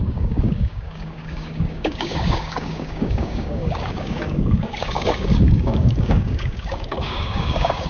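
Wind rumbling on the microphone over lapping water, with several splashes as a small hooked snook thrashes at the surface and is grabbed by hand.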